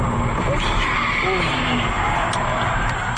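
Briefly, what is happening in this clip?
Car cabin noise recorded by a dashcam while driving: a steady low engine and road rumble.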